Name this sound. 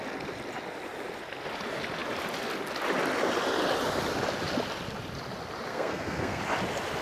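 ocean waves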